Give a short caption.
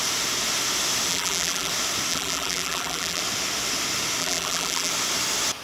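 Fire hose nozzle spraying a water jet.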